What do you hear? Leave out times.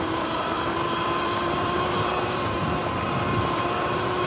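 Sur-Ron X electric dirt bike riding at speed: a steady electric-motor whine that drifts gently up and down in pitch with the throttle, over a constant rush of wind and tyre noise.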